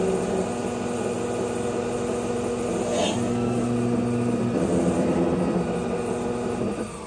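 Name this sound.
CNC lathe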